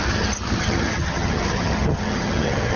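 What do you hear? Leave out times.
Road vehicle driving along a street, heard from on board: a steady engine hum and road noise with uneven low thumps.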